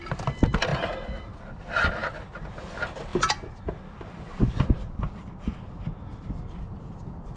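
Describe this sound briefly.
Irregular clicks, knocks and clatter of hand tools being handled while a longer screwdriver is fetched, with a few brief metallic rings early on.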